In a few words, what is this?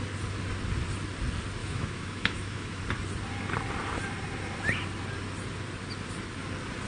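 insect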